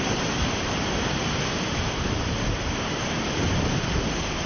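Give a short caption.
Steady rushing of whitewater rapids heard up close from a kayak running the rapid.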